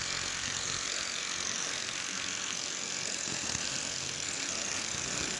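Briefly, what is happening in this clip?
Several corded electric demolition hammers breaking concrete at once, a continuous dense hammering.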